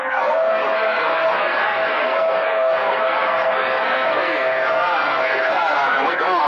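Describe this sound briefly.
CB radio receiving long-distance skip on channel 28: several far-off stations talking over one another, coming through the radio's speaker as garbled, unintelligible voices.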